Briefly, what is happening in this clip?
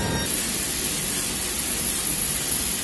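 KC-130J Super Hercules turboprop engines with six-bladed propellers running. The sound jumps between steady sections.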